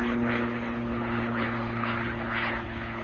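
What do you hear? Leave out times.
A distant engine's steady drone, holding one pitch and slowly fading away.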